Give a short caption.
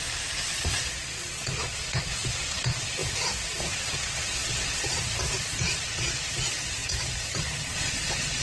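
Chopped banana flower frying gently in oil in a metal kadai over a low flame, with a steady sizzle. A metal spoon stirring it scrapes and clinks against the pan several times, mostly in the first two-thirds.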